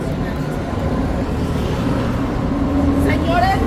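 City street traffic: a steady low rumble of passing cars, with a voice starting near the end.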